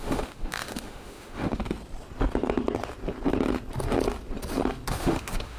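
Close-miked dry, squeaky crunches of powdery freezer ice being bitten and chewed, in quick repeated clusters.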